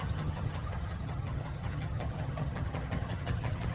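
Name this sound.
truck engine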